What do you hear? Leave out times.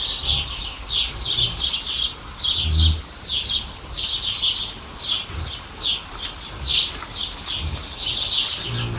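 Small birds chirping continuously, a rapid run of short high notes.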